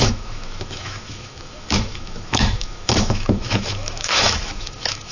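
Thick creamy slime mixed with cloud slime being squished, folded and pulled apart by hand, giving irregular sticky pops and crackles, loudest about halfway through.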